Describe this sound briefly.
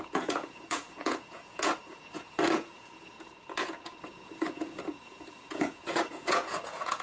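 Thin plastic water bottle crackling and crinkling in irregular sharp clicks as a blade cuts around it and hands turn and squeeze it.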